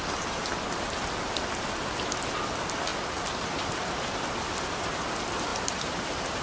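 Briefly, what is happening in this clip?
Steady rain falling, an even hiss with scattered sharp drop ticks, holding at one level throughout.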